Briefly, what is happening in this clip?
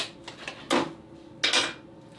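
Milwaukee sliding compound miter saw cutting pallet wood.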